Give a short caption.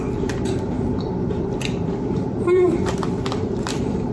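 Foil-lined potato chip bag crinkling now and then as it is handled open.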